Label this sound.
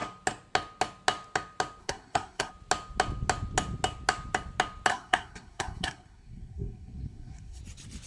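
hammer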